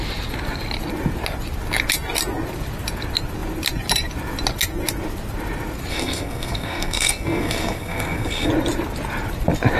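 Via ferrata lanyard carabiners clicking and clinking against the steel safety cable as they are handled and slid along it: a few sharp metallic clicks, the loudest about one and a half and four and a half seconds in.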